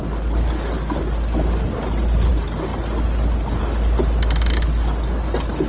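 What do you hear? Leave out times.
Harpoon 5.2 sailing dinghy under way in strong wind: water rushing past the hull and wind buffeting the microphone in a steady low rumble.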